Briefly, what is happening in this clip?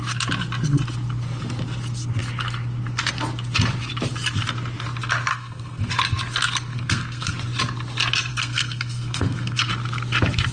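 Hands working a blue plastic old-work electrical box and 12/2 Romex cable, feeding the cable through the box: a run of light, irregular plastic clicks and rustles, over a steady low hum.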